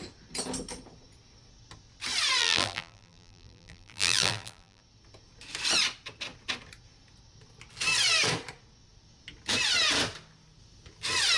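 Cordless drill-driver driving screws through a recessed dryer vent box's flange into the wall framing, in six short runs of under a second each. The motor's pitch drops during each run. There are a few small clicks near the start and the end.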